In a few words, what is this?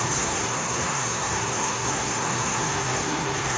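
hydraulic power unit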